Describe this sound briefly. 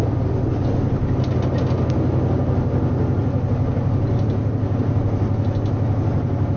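Nissan Diesel KL-JP252NAN city bus driving along, heard from inside the cabin: a steady low diesel engine drone.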